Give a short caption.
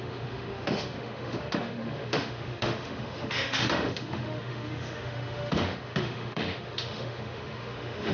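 Irregular knocks and clunks of things being handled and set down on stainless steel galley counters and trays, a dozen or so sharp hits spread unevenly, over a steady low hum.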